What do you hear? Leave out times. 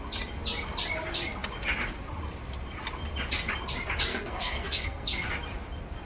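Hard elephant apple (chalta) being sliced on a boti, the curved floor-held blade: a series of short crunching, scraping strokes at irregular intervals, with a few sharp clicks.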